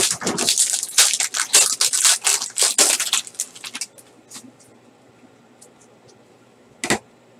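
Plastic wrapper on a pack of trading cards crinkling and tearing as it is opened, a dense crackle for about four seconds. Near the end comes a single knock as the stack of cards is set down on the table.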